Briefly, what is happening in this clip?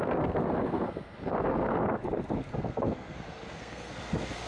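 A Northern passenger multiple-unit train runs past along the platform.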